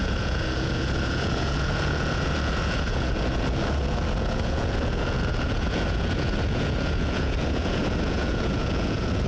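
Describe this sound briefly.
Heavy wind buffeting on a vehicle-mounted camera during a fast downhill run.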